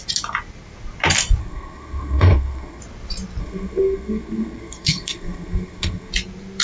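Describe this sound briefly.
Scattered sharp clicks and taps of a Samsung Galaxy A40 phone and small repair tools being handled on a silicone work mat during disassembly.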